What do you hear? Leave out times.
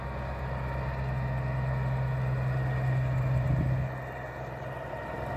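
New Holland T6.165 tractor's diesel engine running steadily as it pulls a mounted Amazone ZA-M fertiliser spreader across soft, freshly tilled ground.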